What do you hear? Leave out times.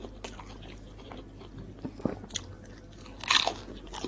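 Close-up eating sounds.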